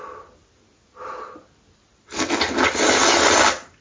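A person slurping hot clam noodle-soup broth from a ladle: two short, quieter sounds, then one long, loud slurp of about a second and a half.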